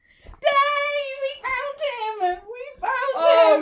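Two adults squealing and shrieking with delight in high, wavering voices, starting about half a second in, with laughter mixed in and both voices overlapping near the end.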